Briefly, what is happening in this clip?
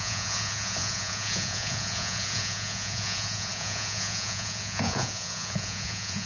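Chicken frying in a preheated pan, sizzling steadily.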